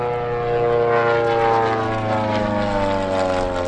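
Propeller engine of a Rutan-designed canard pusher homebuilt aircraft making a low, fast flyby. Its pitch falls steadily from about one and a half seconds in as the aircraft passes and moves away.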